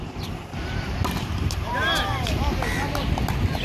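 A volleyball being hit by hand during a rally: one sharp smack about a second in, with a few fainter knocks, over players' distant voices.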